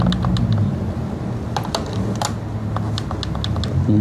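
Scattered sharp clicks and taps of plastic desk equipment being handled, a few a second, over a steady low hum.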